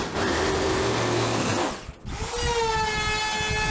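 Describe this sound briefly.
Black & Decker jigsaw running, cutting plywood.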